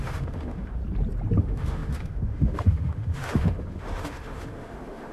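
Underwater water ambience: a low steady rumble with soft swishes of moving water every second or so, fading toward the end.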